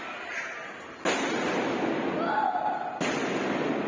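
Diwali firecrackers going off: two sudden loud bursts about two seconds apart, each followed by a long rush of noise.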